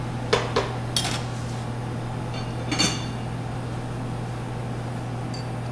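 Steel tweezers and an offset spatula clinking lightly against ceramic bowls, about four short clinks in the first half, over a steady low hum.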